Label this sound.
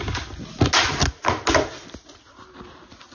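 knocks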